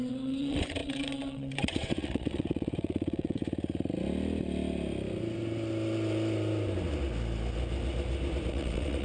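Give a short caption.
Dirt bike engine under way: it runs at a steady pitch.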